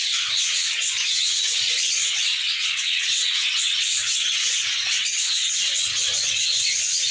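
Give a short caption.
A flock of budgerigars chattering, a steady unbroken mass of high chirps and warbles.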